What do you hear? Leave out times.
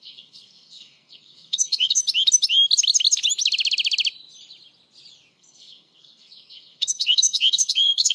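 European goldfinch singing.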